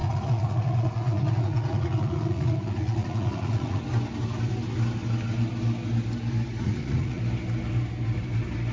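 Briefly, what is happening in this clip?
1999 Pontiac Trans Am WS6's 5.7 L LS1 V8 with aftermarket PRC cylinder heads and a 224R camshaft, idling through its dual exhaust. It runs steadily.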